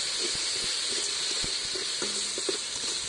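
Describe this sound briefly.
Khmer spice paste sizzling as it fries in oil in an aluminium pot, stirred with a metal spoon that scrapes the pot.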